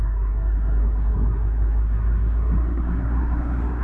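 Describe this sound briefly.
Car driving on a road: a steady low rumble of engine and tyre noise.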